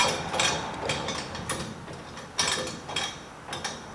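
Front steering of a classic Mini being swung from full right lock toward the left, a steering-geometry test of a modified steering knuckle: about half a dozen irregular mechanical clicks and clunks from the steering linkage.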